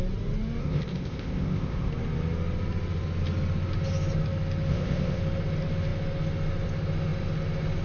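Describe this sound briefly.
Engine of a snow-plowing vehicle running and working.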